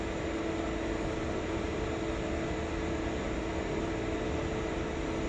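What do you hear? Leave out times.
Cooling fans of a 15R 330 W beam moving-head stage light running: an even whir with a steady low hum.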